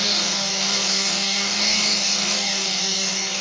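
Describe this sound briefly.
UP Air UPair One quadcopter's four motors and propellers buzzing in flight: a steady whine of several tones that waver slightly in pitch.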